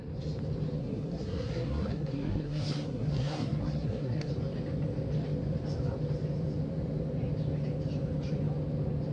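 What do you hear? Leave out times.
Cabin sound of a Thameslink Class 700 electric multiple unit in motion.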